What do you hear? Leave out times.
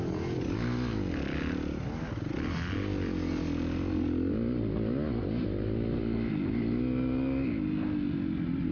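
Dirt bike engine running hard.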